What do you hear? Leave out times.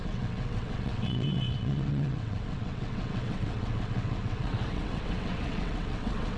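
Street traffic.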